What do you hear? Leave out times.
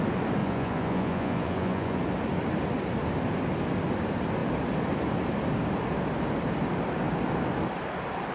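Water rushing steadily through river sluice gates.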